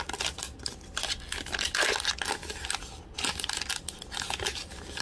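Foil wrapper of an Upper Deck hockey card pack and plastic card sleeves crinkling and rustling in the hands: irregular crackles, busiest in the first two seconds, then sparser.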